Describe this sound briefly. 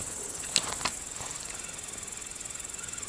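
Steady, high-pitched insect chirring.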